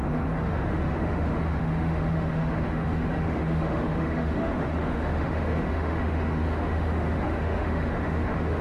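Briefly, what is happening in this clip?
Loud, steady machinery din of a container ship's engine room running at sea: a deep hum under a dense wash of noise, with a thin high whine held steady.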